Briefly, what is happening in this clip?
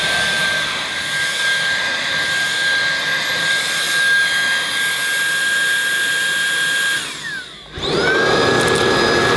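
Roidmi R10 cordless stick vacuum's motor running with a steady high whine as the crevice tool sucks up a pile of grit and debris from carpet, the debris crackling through the nozzle.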